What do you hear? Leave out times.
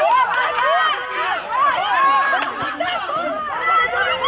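Several voices shouting and calling over one another outdoors during a football match, players and people on the touchline, with no pause.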